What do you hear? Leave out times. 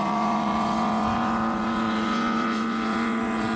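Saito FA-450R3 three-cylinder four-stroke radial engine in a quarter-scale RC Waco biplane in flight, its note rising and falling as the throttle changes and the plane passes.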